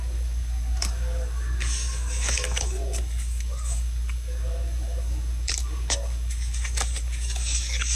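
Die-cut stickers being shuffled and handled: soft rustling with a handful of light clicks and taps as the stickers are picked up and set against each other, over a steady low hum.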